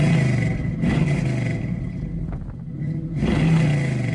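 LS1 V8 engine of a 1969 Camaro being revved, about three throttle blips with the pitch falling back after each.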